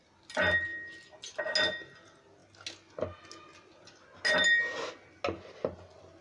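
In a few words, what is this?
bowl clinking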